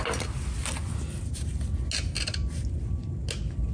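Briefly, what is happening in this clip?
Claw hammer tapping a small part onto a parking brake shoe.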